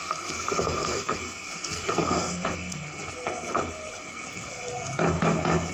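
Wooden spoon stirring chicken in a simmering, lightly sizzling pot of gravy with whole spices, scraping and clicking against the pan. Three sharp knocks of the spoon against the pot come near the end.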